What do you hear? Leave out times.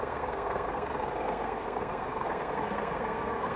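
Articulated lorry rolling slowly, its engine running steadily.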